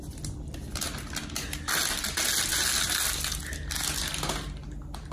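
Plastic bag of chocolate chips crinkling as it is shaken and squeezed empty over a bowl of cookie dough, with the chips falling in. The crinkling is loudest from about one and a half seconds in until about four and a half seconds in, then dies down to a few light crackles.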